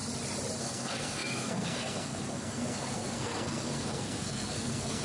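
Masala-coated pineapple pieces sizzling as they are laid on a hot, buttered flat-top griddle: a steady hiss, with a few short sharp sounds about one, two and three and a half seconds in.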